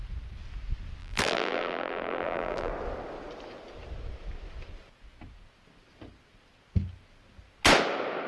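Two shots from a Windham Weaponry AR-15 semi-automatic rifle, about six and a half seconds apart, each followed by a long echo that dies away over a few seconds. A duller knock comes just before the second shot.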